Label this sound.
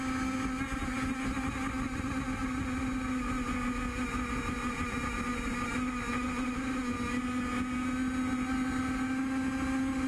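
RC boat engine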